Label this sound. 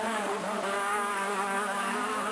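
rally car engine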